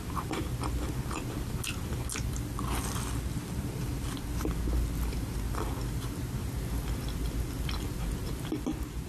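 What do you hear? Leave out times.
Close-miked biting and chewing of a chocolate Oreo donut: soft chewing with scattered sharp crunches and mouth clicks, a few louder ones now and then.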